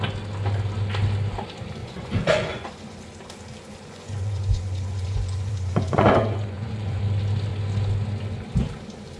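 Instant noodles boiling in a stainless pot and eggs frying in a pan, a steady hiss and sizzle. A low cooktop hum drops out for a couple of seconds and returns, and two brief louder rustles stand out, about a third and two thirds of the way through.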